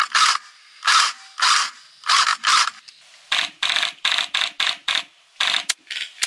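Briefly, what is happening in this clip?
Airsoft rifles firing.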